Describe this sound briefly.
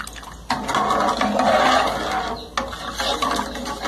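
Metal spoon stirring a thin liquid corn mixture in a metal pan: the liquid sloshes while the spoon scrapes and clicks against the pan.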